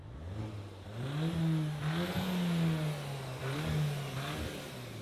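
2024 Volkswagen GTI's turbocharged four-cylinder, with the muffler deleted, accelerating past and away. The exhaust note climbs in pitch, holds with a short break about three and a half seconds in, then drops near the end.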